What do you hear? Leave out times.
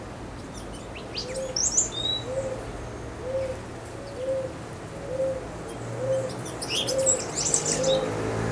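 Birds calling.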